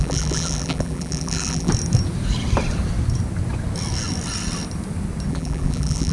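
Steady low wind noise on the microphone and water against the hull of a small boat. A faint high whirr comes twice, from a spinning reel as a hooked fish is played.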